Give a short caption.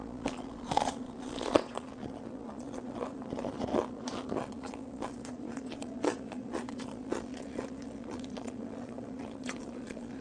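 Close-miked eating: wet chewing and sharp crunchy bites, including crisp bites into a raw red onion.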